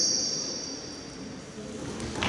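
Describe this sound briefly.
Basketball game sounds echoing in a sports hall: sneakers squeaking on the wooden court, a ball bouncing and voices.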